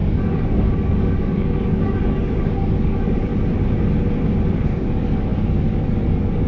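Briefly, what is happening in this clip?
New Holland CR 5.85 combine harvester running under load while harvesting, heard from inside the cab: a steady deep drone of engine and threshing machinery with faint steady whines above it.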